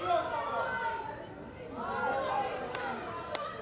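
Several voices shouting and calling out over one another, with two sharp knocks about three and three and a half seconds in.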